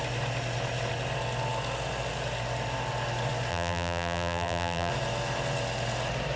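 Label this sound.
belt sander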